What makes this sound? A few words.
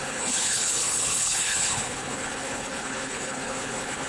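chain saw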